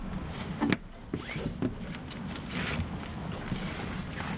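A netting lobster pot and its rope being handled on a boat deck: scattered rustles and light knocks over a steady low rumble.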